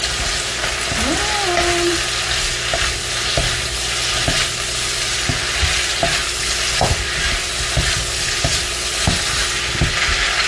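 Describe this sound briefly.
Sliced bitter melon (ampalaya) sautéing in hot oil in a pan: a steady sizzle, with the spatula clicking and scraping against the pan as it is stirred.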